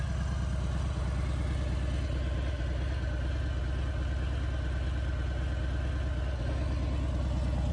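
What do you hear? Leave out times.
2018 Harley-Davidson Fat Bob's Milwaukee-Eight 114 V-twin idling steadily through Rinehart Racing slip-on mufflers.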